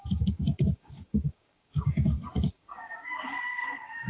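Computer keyboard typing: quiet, irregular runs of key clicks as a few words are typed.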